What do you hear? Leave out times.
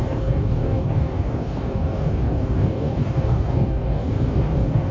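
Steady road noise of a car cruising at motorway speed, heard from inside: a continuous low rumble of tyres and engine with a faint steady hum.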